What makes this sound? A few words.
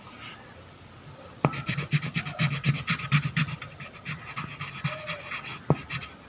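coloured pencil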